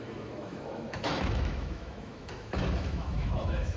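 Doors banging shut twice, about a second and a half apart, each a sudden thud that fades quickly; the second is sharper.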